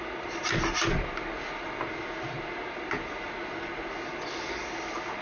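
Two sharp clicks about half a second in and a fainter one later, as fingers work PLA prints free of the Anycubic i3 Mega's cooled Ultrabase glass bed. The powered-on printer hums steadily underneath.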